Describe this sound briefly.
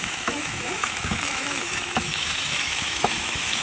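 Pork belly and chicken pieces sizzling as they begin to fry in a nonstick pan. A spatula turns them, with a few sharp taps and scrapes against the pan.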